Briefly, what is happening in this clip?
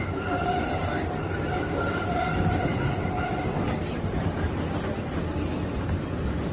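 New York City 7 subway train running along its elevated track, heard from inside the car: a steady rumble.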